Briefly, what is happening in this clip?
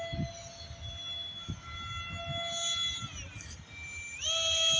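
Electric ducted-fan motor of an RC F-22 jet whining in flight. Its pitch drops smoothly as the throttle is eased back.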